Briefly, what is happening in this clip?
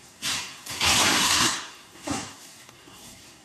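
A paper instruction sheet rustling as it is handled and turned over, in four short rustles.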